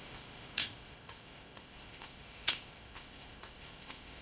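A hand-operated Sescom A/B switch box being flipped twice, each flip a single sharp click, about two seconds apart, switching the headphone feed between the tube amplifier and the solid-state amplifier. A faint, even tick about twice a second sits beneath.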